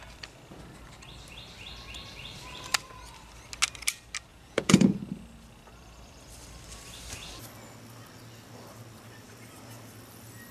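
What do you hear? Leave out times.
Scattered sharp clicks and taps from a flagpole's rope halyard and its metal snap clip being handled and knotted.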